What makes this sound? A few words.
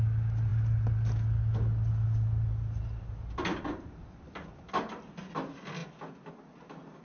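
vehicle engine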